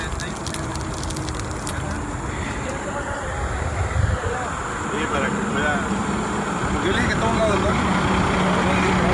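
Highway traffic noise with a heavy truck's diesel engine. The engine's steady hum comes in about halfway through and grows louder toward the end as the truck approaches.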